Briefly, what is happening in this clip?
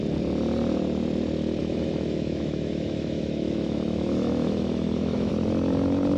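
Motorcycle engine heard on board while riding, its pitch rising and falling several times with throttle and gear changes, over a steady rush of wind and road noise.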